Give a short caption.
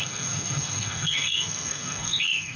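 Insects droning steadily at a high pitch.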